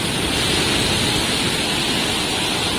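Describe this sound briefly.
Sea surf washing onto the shore.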